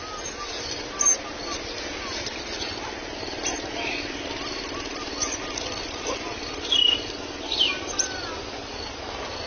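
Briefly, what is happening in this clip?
Sooty-headed bulbul nestlings begging.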